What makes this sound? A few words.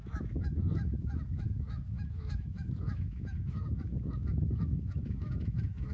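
goose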